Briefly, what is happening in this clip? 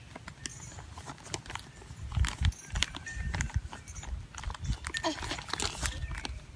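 A paper seed packet crinkling and rustling in a small child's hands, with scattered small clicks and a few low rumbles.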